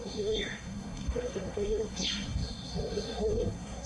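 A dove cooing, three short phrases of a few low coos each, about every second and a half, with twice a quick high whistle sliding downward.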